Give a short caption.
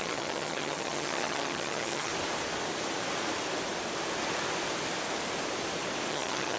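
Fountain water splashing.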